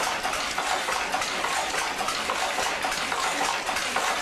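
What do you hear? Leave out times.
Harris tweed loom weaving: a steady, dense mechanical clatter of rapid clicks and rattles.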